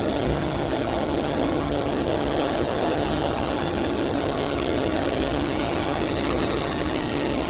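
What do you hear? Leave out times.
Steady engine-like hum of a 1:14 scale RC model truck, with voices chattering in the background.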